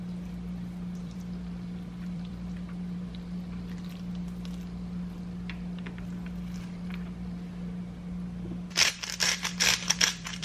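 Salt sprinkled by hand from pinched fingers onto a raw chicken breast on a wooden cutting board: a quick run of about ten sharp, gritty crackles near the end. Under it is a steady low hum, and before it come a few faint soft clicks of hands handling the wet meat.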